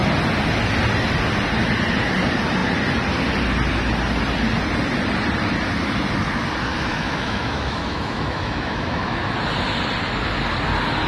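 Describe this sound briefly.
Rainy street ambience: a steady hiss of rain and traffic tyres on wet asphalt.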